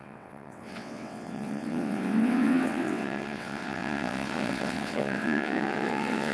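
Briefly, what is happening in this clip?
Still R60-25 electric forklift driving off.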